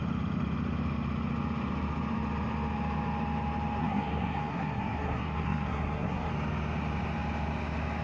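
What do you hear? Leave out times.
Pakistan Railways AGE-30 diesel-electric locomotive 6013 running under load as it pulls a passenger train slowly away from the platform, a steady diesel engine note.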